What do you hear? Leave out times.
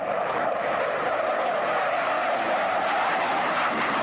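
Twin Pratt & Whitney F100 turbofans of a McDonnell Douglas F-15C Eagle fighter jet at takeoff power as it climbs away, a loud, steady jet roar.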